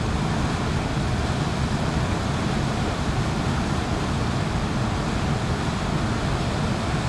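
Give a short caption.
Kivach waterfall: white-water rapids rushing over dark rock in a steady, even rush.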